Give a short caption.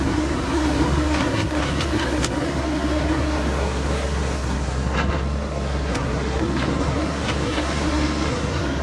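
Caterpillar 312 hydraulic excavator running steadily while it digs, its diesel engine giving a constant hum with a steady pitched note. A few short sharp clicks and knocks stand out over it.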